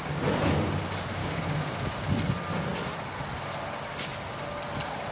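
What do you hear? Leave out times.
Engine idling steadily.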